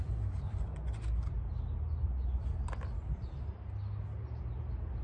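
Outdoor background: a steady low rumble with faint bird chirps, and one light click about three seconds in.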